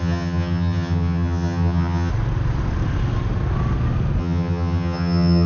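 Street traffic of motorbike scooters passing close by, a steady low rumble with engine noise, and a brief high tone near the end.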